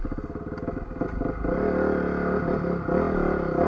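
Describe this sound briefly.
Dirt bike's single-cylinder four-stroke engine, a Honda CRF450, running at low revs while riding, the revs rising and falling, with a few sharp knocks from the bike over the rough ground.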